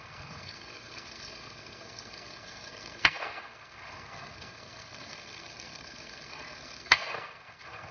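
Rifle volleys of a firing party's salute at a military funeral: two sharp cracks about four seconds apart, each trailing off in an echo.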